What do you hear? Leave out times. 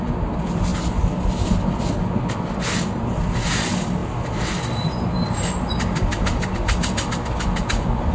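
Small resin diamond-painting drills clicking and rattling in a plastic tray as it is tipped and shaken.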